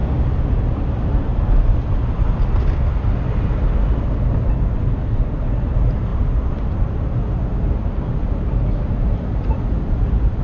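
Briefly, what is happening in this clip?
Steady city street and traffic noise heard while riding a bicycle.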